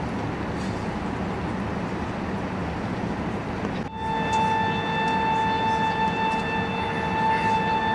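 Steady rumble of Airbus A380-800 cabin noise heard from inside the passenger cabin in flight. About halfway through, after a brief dip, a steady high whine joins the rumble and holds.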